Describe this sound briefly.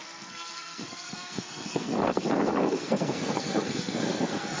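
Single-cylinder two-stroke gas engine (DLE 20cc) of a large radio-controlled model plane flying overhead, a steady distant drone.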